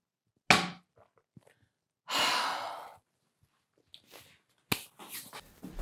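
A woman breathes out sharply, then lets out a long, deep calming sigh lasting about a second. Near the end come soft footsteps and clothing rustle.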